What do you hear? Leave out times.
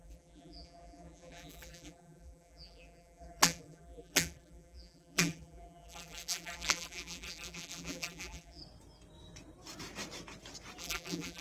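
Long knife cutting raw chicken on a wooden chopping block.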